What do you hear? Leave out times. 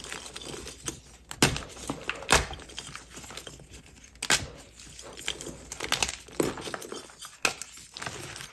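Blocks of Ader gym chalk being snapped and crushed by hand.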